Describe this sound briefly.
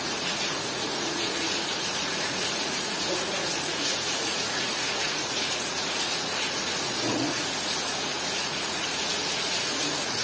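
Heavy rain pouring steadily, with a few sharper drips or splashes now and then.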